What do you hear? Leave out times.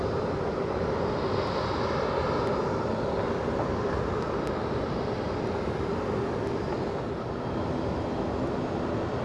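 Boeing 747's four jet engines running steadily at taxi power, a continuous engine noise with a faint steady hum.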